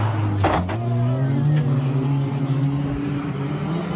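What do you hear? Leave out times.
Banger racing cars' engines running and revving as they race past, the pitch sinking and climbing again as they lift off and accelerate, with tyres sliding on the shale.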